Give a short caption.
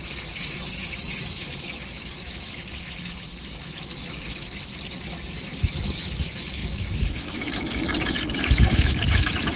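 Stuffed chicken wings deep-frying in a large aluminium pot of hot oil, sizzling and bubbling.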